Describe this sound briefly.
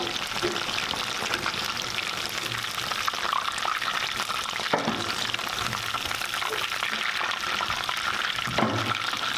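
Battered chicken pieces deep-frying in hot oil in a steel kadai: a steady, loud sizzle, with a few knocks and scrapes of a metal slotted spoon stirring and lifting the pieces.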